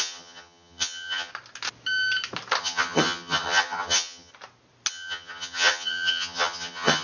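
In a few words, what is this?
rifle reload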